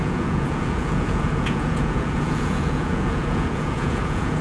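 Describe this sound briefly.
Steady low hum with hiss: room and recording noise with no speech.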